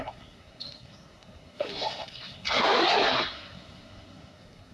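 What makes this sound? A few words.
cast net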